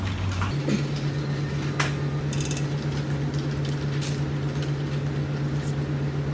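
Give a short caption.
Soft rustles and light ticks of hands handling and arranging raw dough noodle strands on a floured paper sheet on a desk, over a steady low room hum.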